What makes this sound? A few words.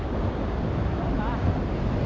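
ocean surf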